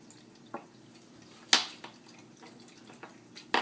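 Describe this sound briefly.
Pet drinking fountain trickling and dripping over a steady low hum.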